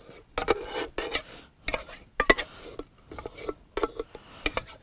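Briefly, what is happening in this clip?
Small metal pot scraped out and knocked over a clay dish as a thick creamy topping is emptied from it.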